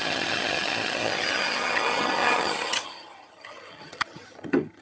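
Handheld hot-air gun blowing steadily while it dries water out of a car's rear window rubber seal. About three seconds in it is switched off and its fan winds down in a falling whine. A few short clicks and knocks of the tool being handled follow.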